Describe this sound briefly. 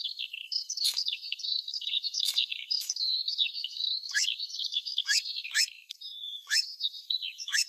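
Small birds chirping and twittering continuously in a high-pitched chorus.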